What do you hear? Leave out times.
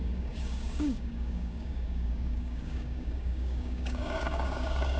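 Steady low hum inside a car cabin, with a few short rustles and eating noises from food being handled and chewed.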